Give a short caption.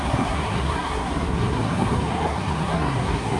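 Kawasaki C151 MRT train running at speed, heard from inside the car: a steady rumble of wheels on rail. Severe flat spots on this car's wheels add a regular thudding.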